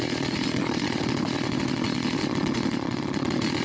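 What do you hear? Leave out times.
Stihl 038 Magnum chainsaw, fitted with a new Chinese-made 038 Super-type 66.8 cc engine that is still being run in and a stock muffler, idling steadily with the chain at rest.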